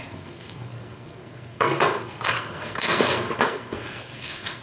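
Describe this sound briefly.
Hand tools and PVC offcuts knocking and clattering on a plywood workbench as they are picked up and set down.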